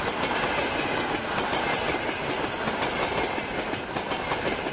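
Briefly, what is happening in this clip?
ETR 500 high-speed electric trainset passing close by.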